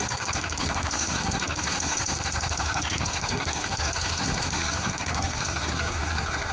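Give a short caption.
Massey Ferguson 241 DI tractor's diesel engine running steadily under load as it pulls a trolley up out of a muddy pit, a fast even diesel clatter, with the backhoe loader's diesel running alongside.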